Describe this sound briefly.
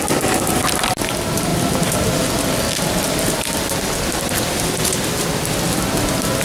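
Small campfire of dry twigs crackling.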